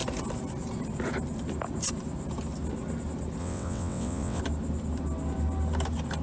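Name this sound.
engine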